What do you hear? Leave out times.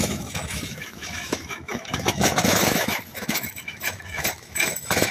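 Metal shopping cart being pushed over pavement, its wheels and wire basket rattling continuously with a rough rumble.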